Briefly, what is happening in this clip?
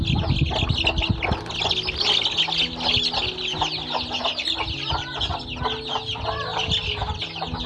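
A pen of young chickens peeping and clucking without a break, a dense high cheeping from many birds at once.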